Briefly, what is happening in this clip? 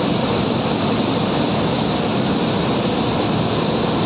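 Loud, steady, unchanging roar of running flour-mill machinery.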